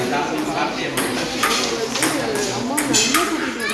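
Several people talking at once in a large hall, with a run of sharp clicks, several of them about half a second apart.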